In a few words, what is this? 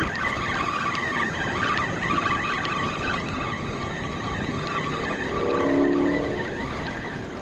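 fishing reel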